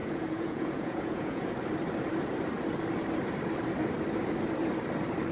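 Steady running noise of a passenger train heard from inside the coach as it rolls slowly through a station, with a constant low hum over an even rumble.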